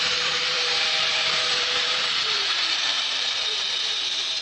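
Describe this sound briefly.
Stramm 500-watt angle grinder with a 115 mm disc switched on and running free with no load.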